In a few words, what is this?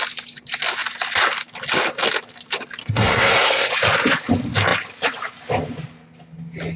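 card pack wrapper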